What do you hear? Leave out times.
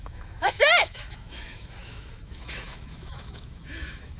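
Steel swords clashing.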